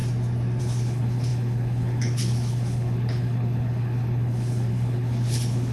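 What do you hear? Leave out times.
Steady low electrical or ventilation hum of room tone, with a few faint short noises scattered through it.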